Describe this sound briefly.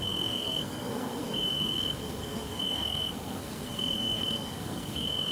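A cricket calling.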